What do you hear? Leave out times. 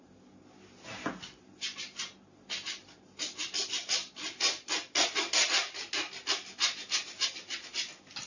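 Plastic electrical PVC pipe being handled and knocked a few times.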